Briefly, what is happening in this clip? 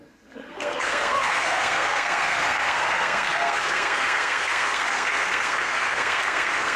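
Audience applauding.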